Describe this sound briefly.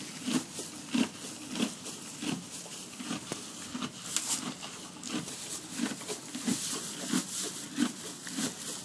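Horse munching hay.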